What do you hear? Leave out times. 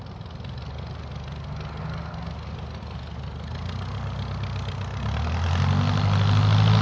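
De Havilland Tiger Moth biplane's four-cylinder Gipsy Major engine and propeller running at low level.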